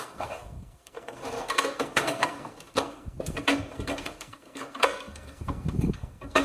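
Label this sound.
electrical panel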